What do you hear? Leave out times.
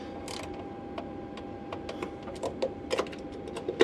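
Small ratcheting torque wrench clicking in scattered, irregular strokes as the mounting bolts of a CFM56-5B engine's low oil pressure warning switch are tightened to a very small torque. A faint steady tone runs underneath.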